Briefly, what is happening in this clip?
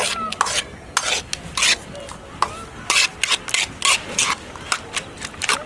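A metal spatula scraping and stirring raw eggs, sliced onion, green chilies and herbs around a large aluminium pan, in quick, irregular strokes.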